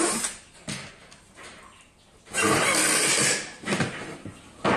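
Wooden boards scraping and knocking: a few short scrapes, one long loud scrape about halfway through, then a sharp knock near the end.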